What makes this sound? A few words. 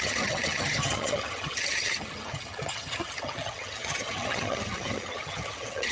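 wild dog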